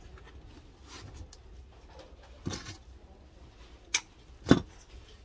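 Hands working flower stems into a garland on a cardboard-covered table: light rustling of stems and leaves, a short rustle about two and a half seconds in, then a sharp click and, half a second later, a louder knock against the table.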